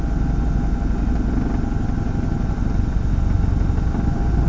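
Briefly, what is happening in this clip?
Helicopter engine and rotor noise heard from on board: a steady low rumble with a constant high whine over it, jumping in level at a few abrupt cuts.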